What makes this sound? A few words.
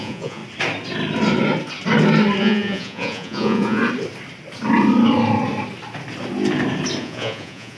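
pig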